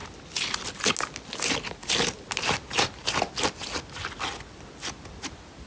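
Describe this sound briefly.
Hands stretching, poking and kneading glossy glitter slime: irregular sticky clicks and pops.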